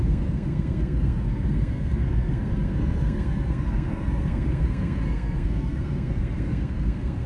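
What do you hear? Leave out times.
A car driving along a road at a steady speed: a continuous low rumble of tyres and engine, with a faint steady whine above it.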